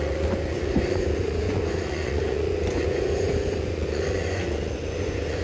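Steady low hum of distant motor traffic, with a few faint footsteps on a dirt path.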